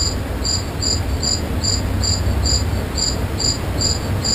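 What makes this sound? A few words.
cricket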